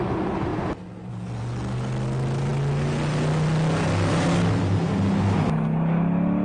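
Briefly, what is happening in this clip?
Chevrolet Corvette V8 engine accelerating, its pitch climbing steadily.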